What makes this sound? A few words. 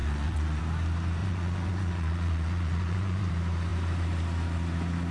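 SUV engine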